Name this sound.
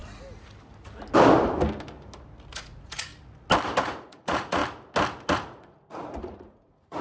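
handgun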